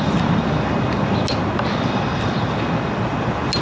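A long rod turning the rebound adjuster on an InMotion V13 Challenger's suspension. It gives only a low steady background and three faint light ticks, about one and a half seconds in, just after that, and near the end. The adjuster spins freely with no click per turn, so turning it gives no audible cue.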